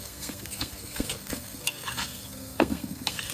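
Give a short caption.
Egg fried rice sizzling in a large wok while a metal spatula keeps scraping and turning it, with frequent irregular clanks of the spatula against the wok. The rice is being stir-fried until the grains are loose and separate.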